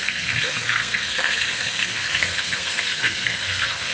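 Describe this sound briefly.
Chicken pieces frying in shallow oil in a wok: a steady sizzle with scattered pops and crackles.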